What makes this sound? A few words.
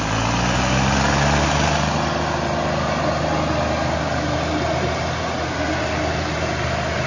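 tractor engine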